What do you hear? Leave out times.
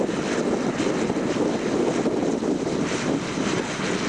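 Tractor diesel engine working steadily under load, pulling front and rear reversible ploughs through the soil, heard from across the field.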